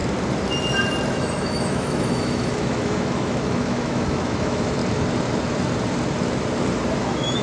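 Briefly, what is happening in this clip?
A medium-duty International diesel truck's engine runs as the truck moves slowly through steady city street traffic noise. A few short high squeaks cut in here and there.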